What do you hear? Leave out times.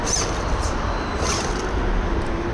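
RC4WD Bully II MOA radio-controlled rock crawler climbing a boulder, its tires and chassis knocking against the rock: a few sharp knocks.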